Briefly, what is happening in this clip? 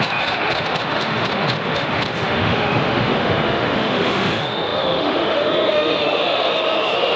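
Steady crowd noise in an ice hockey arena during a shootout attempt.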